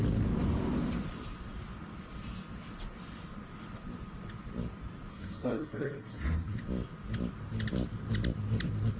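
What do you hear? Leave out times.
Ruby-throated hummingbird's wings humming as it hovers at a feeder, a low steady hum.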